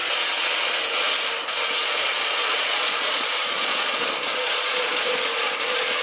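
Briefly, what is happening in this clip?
Dry pet food kibble poured into a galvanized sheet-metal animal feeder.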